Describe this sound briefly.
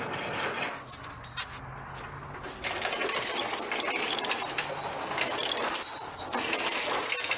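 Heavy steel tie-down chain clanking and rattling link on link as it is handled and hooked under a truck's frame. There are many irregular clinks and knocks over a steady low hum.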